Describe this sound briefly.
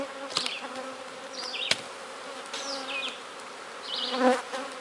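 Honeybees buzzing in a dense cloud around opened hives: a steady, even hum.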